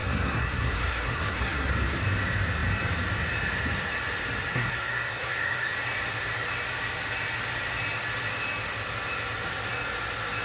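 HO-scale model trains running on the layout's track: a steady whine from the locomotive motors over a low rumble of wheels on rail, the rumble fading about halfway through.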